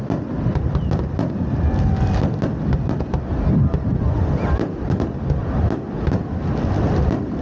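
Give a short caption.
Aerial fireworks bursting in a rapid, unbroken barrage: many sharp bangs and pops over a constant heavy low rumble.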